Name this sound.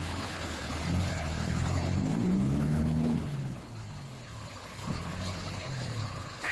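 SUV engine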